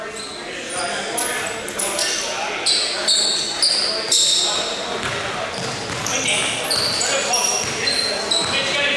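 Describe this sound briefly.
Basketball game sounds in an echoing gym: the ball bouncing on the hardwood floor, many short high sneaker squeaks as players run, and players calling out.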